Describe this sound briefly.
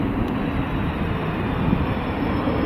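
Airbus A330 twin jet engines rumbling during the landing roll-out, with a high engine whine that slowly falls in pitch.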